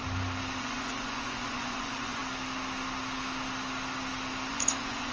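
Steady low hum and hiss of room tone, with a single computer mouse click about four and a half seconds in.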